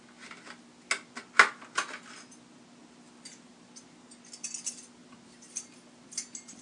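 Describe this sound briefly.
Light clicks and metallic clinks of a CPU heatsink-and-fan assembly and its metal retention clip being handled.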